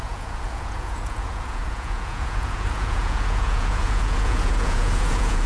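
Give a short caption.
Wind buffeting the microphone.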